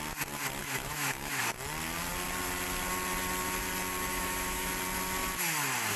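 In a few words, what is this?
brush cutter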